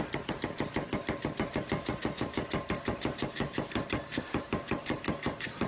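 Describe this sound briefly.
Chef's knife rapidly slicing an onion.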